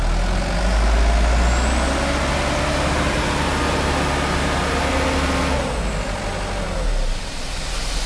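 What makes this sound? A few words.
dump truck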